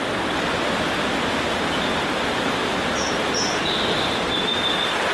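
Fast mountain forest stream rushing over rocks and through whitewater rapids: a steady, even rush of water.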